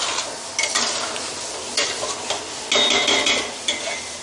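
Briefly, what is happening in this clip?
Spatula stirring and scraping chicken masala in a stainless steel pot over a gas flame, with sizzling and repeated knocks against the pot.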